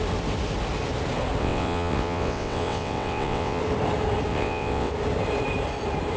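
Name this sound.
freight train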